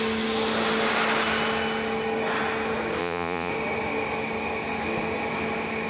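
Hydraulic power unit of a fixed scissor lift running as the platform rises: a steady motor-and-pump hum with a hiss over it. The hiss grows louder near the end.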